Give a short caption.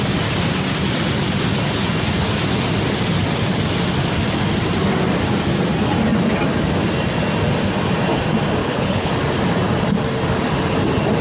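Water spraying from the spray bars of a brush-type ginger washing machine, a steady hiss with the machine running.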